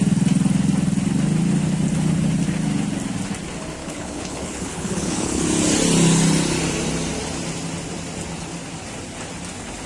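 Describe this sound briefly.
Heavy rain falling on a flooded street, a steady hiss, with vehicles passing through the standing water.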